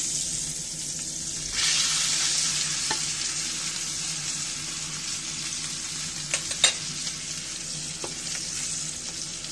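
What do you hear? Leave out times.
Bone-in Angus beef steak sizzling steadily in a hot skillet, over a low steady hum.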